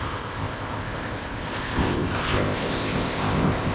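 Ocean surf breaking and washing up over the sand in the shallows, a steady rush of water that swells louder about halfway through as a wave comes in.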